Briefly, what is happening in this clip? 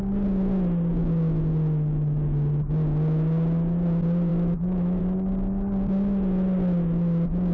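Mini Cooper S's four-cylinder engine running under hard driving, a loud, steady engine note whose pitch rises and falls gently with the throttle.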